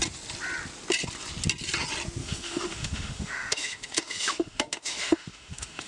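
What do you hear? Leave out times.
Steel ladle stirring quail meat and masala in a large aluminium pot, with repeated metallic clinks and scrapes against the pot's sides and bottom.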